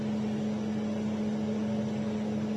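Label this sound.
electrical hum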